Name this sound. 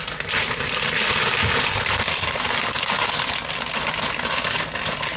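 plastic bag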